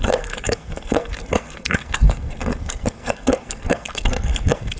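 Close-miked chewing of raw whole abalone: a run of irregular short clicks, several a second, as the firm, chewy flesh is bitten and worked between the teeth.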